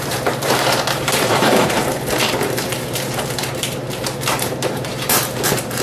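Hands handling a foil balloon while rolling a short piece of 260 latex twisting balloon onto its tail: irregular crinkling, rubbing and small clicks of foil and rubber.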